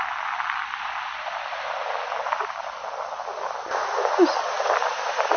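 Shallow surf washing over wet sand, with the crackling fizz of foam bubbles; it grows louder about three and a half seconds in as a wave comes up over the sand.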